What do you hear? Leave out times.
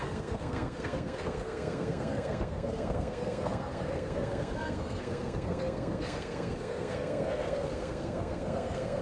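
Typhoon-force wind and heavy rain battering the microphone.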